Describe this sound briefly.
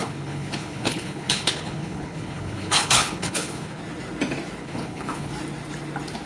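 Aluminium pressure cooker's inner-fitting lid being worked loose and tilted out of the pot: scattered metal clinks and knocks.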